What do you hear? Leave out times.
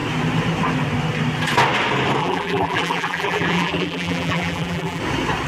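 A crawler excavator's diesel engine runs steadily while it loads broken rock. Loud crashes come several times as rock drops into a steel dump truck body.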